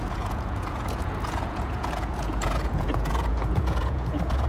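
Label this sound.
horse hooves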